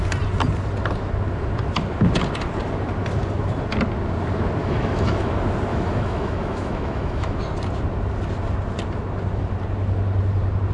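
Steady low rumbling noise of wind and water on a kayak-mounted camera at sea, with several sharp clicks in the first couple of seconds and a single louder knock about two seconds in as a just-caught fish is handled on the line.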